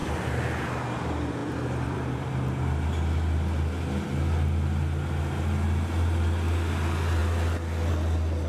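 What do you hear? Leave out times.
Heavy diesel trucks and other road traffic passing close on a highway, engines running with tyre noise.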